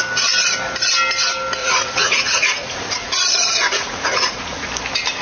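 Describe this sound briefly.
A large metal spoon stirring and scraping thick curry paste around a metal pot, in repeated strokes, while the curry sizzles as it fries.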